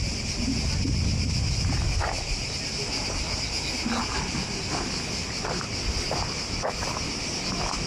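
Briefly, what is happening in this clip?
A steady, high-pitched insect chorus.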